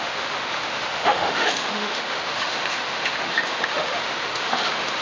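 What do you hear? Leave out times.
Steady rain falling on a tent tarp, an even hiss with many scattered drops pattering on the fabric.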